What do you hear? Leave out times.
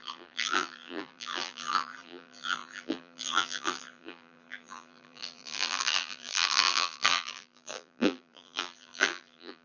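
Hard clear ice being bitten and crunched in the mouth: a rapid, irregular series of sharp cracks and crunches.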